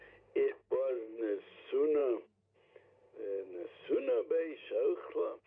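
Only speech: a man lecturing, with a short pause about two and a half seconds in.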